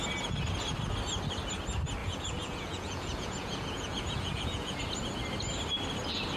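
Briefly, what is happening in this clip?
Downy woodpecker nestlings begging from inside the nest cavity while an adult feeds them: a continuous high, rapid chattering of short notes.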